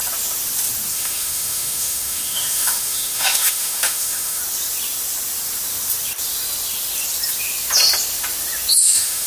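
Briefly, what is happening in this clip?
Outdoor ambience with a few brief bird chirps and scattered clicks and taps.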